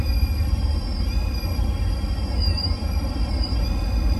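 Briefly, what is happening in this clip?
Holmes Hobbies Revolver 1800kv brushless motor and drivetrain of an RC rock crawler whining under load on a rock climb.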